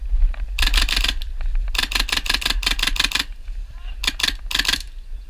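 Airsoft rifle firing in four full-auto bursts of rapid clicking shots, about eight shots a second, the longest lasting about a second and a half.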